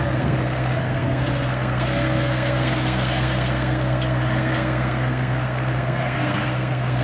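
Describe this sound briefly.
Excavator-mounted RDM34 disc mulcher spinning and grinding through brush, over the steady drone of the John Deere compact excavator's diesel engine.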